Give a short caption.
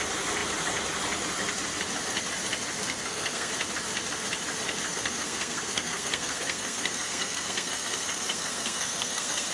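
Buhrs ITM BB700 envelope inserting machine running on test: a dense, fast mechanical clatter over a steady rushing noise.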